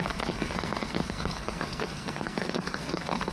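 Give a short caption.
Rain falling and striking a surface close by: a dense, irregular patter of drops.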